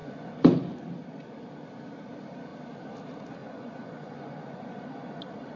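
A single sharp bang about half a second in, a police stun grenade going off, followed by steady outdoor street noise.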